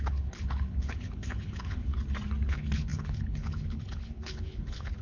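Footsteps and handling noise of a hand-held phone while walking: irregular soft clicks and rustles over a low wind rumble on the microphone.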